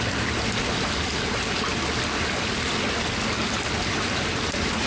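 Campfire crackling: a steady hiss with scattered faint pops and one sharper pop about four and a half seconds in.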